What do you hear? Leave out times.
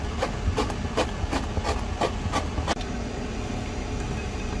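Kitchen knife scoring an eggplant's skin in a crosshatch.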